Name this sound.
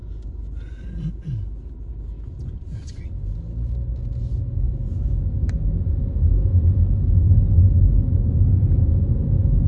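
vehicle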